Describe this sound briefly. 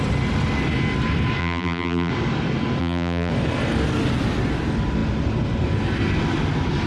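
Boeing 777 airliner's twin jet engines running steadily as it rolls along the runway: a low rumble with a thin steady whine on top.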